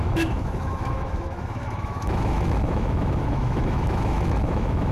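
Motorcycle riding along at speed: the engine running under a heavy, loud rumble of wind on the microphone.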